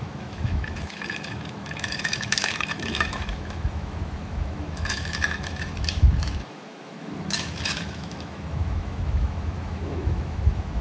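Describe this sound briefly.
Someone sipping a drink from a mug: several short sips with pauses between, over low handling noise.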